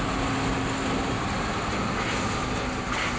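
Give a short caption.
Heavy box truck's diesel engine running at low speed as the truck pulls away, with a steady low drone and four brief bursts of noise; the sound slowly fades as the truck moves off.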